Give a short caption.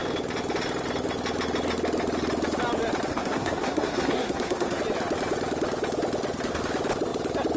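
Generator engine running steadily on a makeshift mounting frame, its rapid, even firing continuing throughout. The engine is vibrating still quite badly, enough to make the frame walk across the floor.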